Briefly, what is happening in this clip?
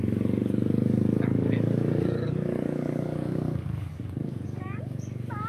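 A motor vehicle engine passing on a nearby road.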